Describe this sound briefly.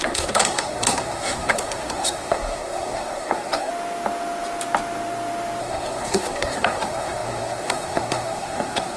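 Scattered clicks and knocks of metal and plastic parts being handled inside a Mac Pro tower while a PCI Express card is fitted.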